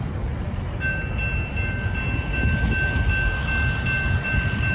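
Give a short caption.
Low rumble of an EMD GP38-2 diesel locomotive.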